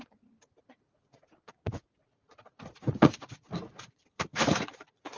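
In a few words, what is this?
clothes hangers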